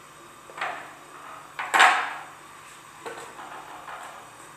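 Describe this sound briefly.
Kitchenware being handled.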